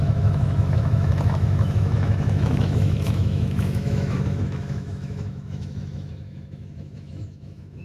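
Engine of a red Ford pickup truck running at a steady idle, a low hum that grows fainter over the last few seconds.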